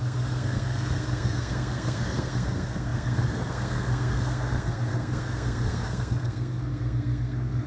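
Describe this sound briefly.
Small motorboat's engine running steadily, a low constant drone, over a rushing hiss of water moving past the hull.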